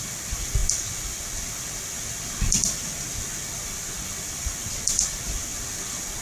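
Computer mouse clicking: a single click about a second in, then two quick pairs of clicks, one near three seconds in and one near five.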